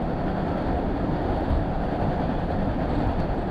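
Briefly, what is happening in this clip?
MBTA Red Line subway car running at speed, heard from inside the car: a steady rumble of wheels on rail.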